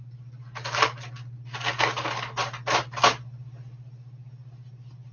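A cluster of short rustling, scraping handling noises, starting about half a second in and lasting around two and a half seconds, over a steady low hum.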